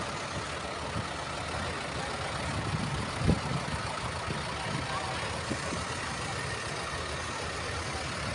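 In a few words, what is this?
tractor engine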